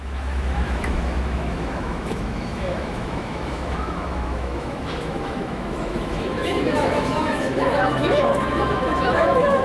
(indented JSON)
{
  "date": "2010-12-23 15:30:00",
  "description": "Varese, Einkaufszentrum, Dauerberieselung, Norditalien, Konsummeile",
  "latitude": "45.82",
  "longitude": "8.83",
  "altitude": "388",
  "timezone": "Europe/Rome"
}